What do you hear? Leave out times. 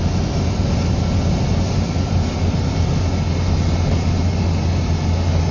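MAN 18.220LF bus's six-cylinder diesel engine running under way, heard from inside the passenger cabin as a steady low drone with road noise.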